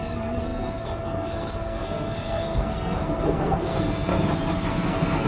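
A steady rumbling background noise with a constant hum running through it, growing a little louder about halfway through.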